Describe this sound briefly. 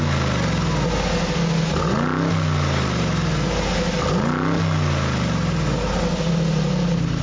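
Mercedes-AMG W463A G63's twin-turbo V8 revved repeatedly in place through an Fi Exhaust Ultra Edition valvetronic muffler: about a dozen blips, each rising and falling back to idle. In the later revs the exhaust valves are open.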